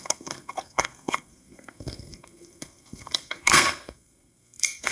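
Small metal clicks and scrapes, then one sharp knock about three and a half seconds in and a few more near the end: a hand tool striking a drilled rivet on a Yamaha Banshee stock clutch basket to knock it out.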